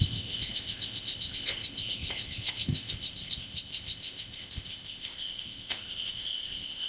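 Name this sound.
insect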